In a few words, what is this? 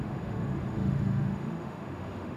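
electric locomotive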